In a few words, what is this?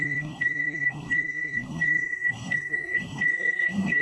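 car beeper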